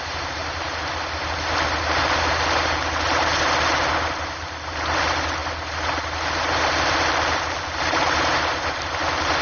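Ocean surf breaking on a shore: a continuous rushing wash that swells and ebbs in surges every few seconds, loudest a little over a third of the way in and again near the end.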